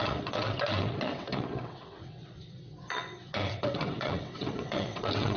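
Wooden spatula knocking and scraping against an earthenware clay pot while stirring a frying tempering of cumin seeds and green chillies. The knocks come in irregular clusters, with a quieter pause about one and a half seconds in.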